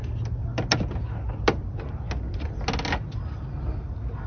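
Scattered light clicks and taps from hands handling parts in a car's engine bay, with a short rattle of clicks about three seconds in, over a steady low hum.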